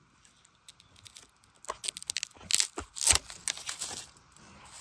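Dry, burnt bamboo twigs and leaf litter crackling and rustling under handling, in a quick cluster of sharp snaps from about two to four seconds in, the loudest near the middle.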